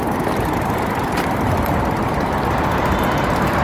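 Steady road traffic noise from a busy main road, swelling slightly toward the end.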